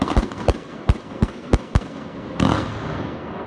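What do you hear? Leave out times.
Gemstone "Bullfighter" firework firing aerial shots: a rapid, uneven run of sharp bangs as the shells burst.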